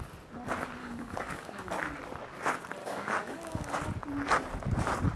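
Footsteps crunching on a gravel path at a steady walking pace, a little under two steps a second.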